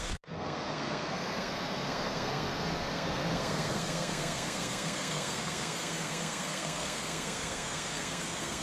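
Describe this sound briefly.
Small creek waterfall pouring over layered rock ledges, heard close up.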